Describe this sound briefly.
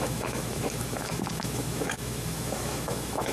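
Close-miked chewing and biting of a soft strawberry-and-cream mochi (yukiichigo), with many wet, sticky smacking clicks from the mouth and a few louder bites.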